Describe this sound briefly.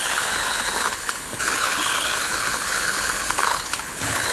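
Stihl GTA 26 battery pruning saw cutting through a tree branch in repeated trigger bursts, its high motor whine dipping in pitch each time the chain bites into the wood. The saw stops briefly several times between bursts.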